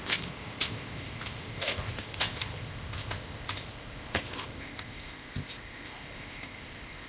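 Footsteps on concrete: a string of light, irregular clicking steps, thinning out after about five seconds.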